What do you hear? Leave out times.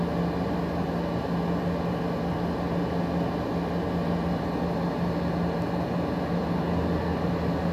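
A machine running steadily: an even low hum over a constant hiss, with no change in level.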